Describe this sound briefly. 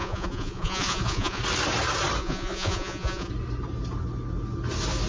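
Kitchen handling sounds: rustling and light knocks.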